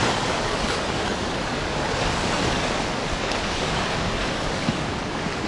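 Black Sea surf washing onto the shore: a steady rushing noise of breaking and receding waves.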